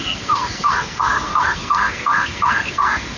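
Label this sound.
turkey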